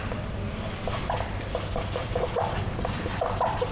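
Marker pen squeaking on a whiteboard in a quick run of short strokes as words are written out.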